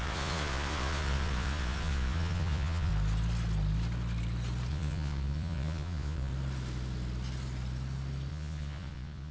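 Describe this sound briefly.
Toyota Land Cruiser Troop Carrier driving over a rough 4WD track: a steady engine drone with tyre and body noise from the track.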